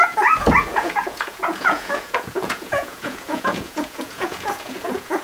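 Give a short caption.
Ten-day-old Labradoodle puppies squeaking and whimpering in many short, overlapping high chirps as they nurse.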